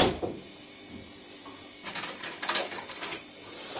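Small hard objects being picked up and handled: one sharp knock just after the start, then a run of light clicks and rattles about two seconds in.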